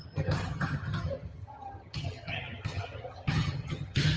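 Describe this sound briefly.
Basketballs bouncing on a hardwood gym floor: a string of irregular thuds from several balls being dribbled and shot, with voices chatting in the gym.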